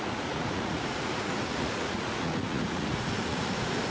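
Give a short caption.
Ocean surf breaking and washing up a sandy beach in a steady, loud rush, with wind buffeting the microphone.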